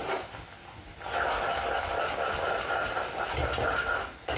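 Wooden spatula stirring and scraping caramel syrup around a pot, a soft, faint scraping that starts after a brief quiet moment, with a couple of low bumps near the end.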